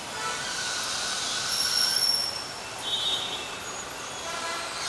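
Street traffic noise with several high-pitched squeals, each lasting about a second, one after another.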